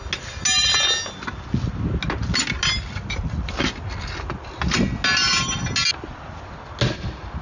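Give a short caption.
Steel tire irons clanking and prying against multi-piece forklift wheel rims and their steel lock rings: a run of sharp metal knocks.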